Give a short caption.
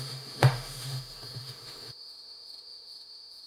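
Crickets chirring steadily in a high, even trill that slowly fades out.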